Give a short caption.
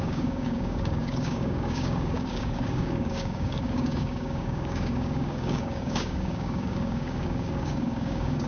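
Small outboard motor running steadily at a constant speed as the boat moves along, with wind on the microphone and water noise.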